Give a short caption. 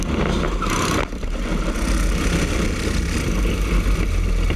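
Briggs & Stratton LO206 single-cylinder four-stroke kart engine running hard, heard from on board the kart, with rushing wind noise.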